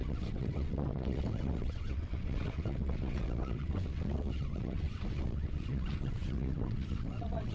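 Wind buffeting the microphone, with choppy sea water washing against the side of a small boat: a steady low rumble.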